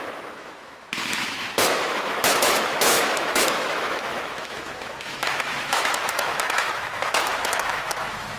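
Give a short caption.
Fireworks display: a rapid series of shell bursts, each sharp bang trailing off in echo.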